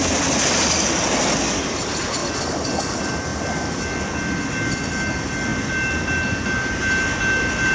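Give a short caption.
Freight cars, covered hoppers and boxcars, rolling past at speed with a loud, steady rumble of wheels on rail.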